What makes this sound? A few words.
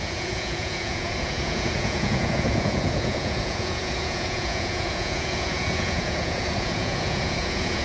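train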